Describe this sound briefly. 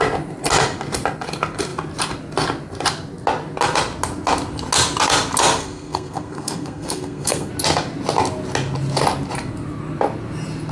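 Irregular sharp clicks and taps of a small screwdriver and hands working on a wall clock's plastic back housing, unscrewing it and handling the parts as it is taken apart.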